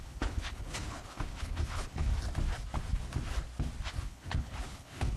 Carpet Dress Shoes
Dress shoes making various noises on a carpet. Recorded using a Sennheiser MKH-50 and a Gyraf G9 preamp.
shuffling, walk